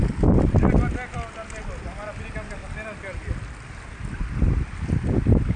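Wind buffeting a phone microphone in low, rumbling gusts, strongest near the start and again about four and a half seconds in. Between the gusts a faint, high voice rises and falls.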